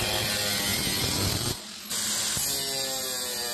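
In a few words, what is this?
power tool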